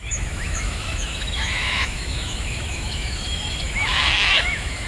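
Outdoor nature ambience of birds calling: scattered short chirps and two louder, rougher calls about two and four seconds in, over a steady background hiss.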